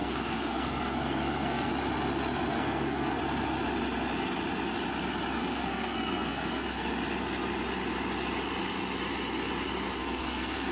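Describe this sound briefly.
Hydraulic excavator diesel engines running steadily, with a high thin whine over the engine noise.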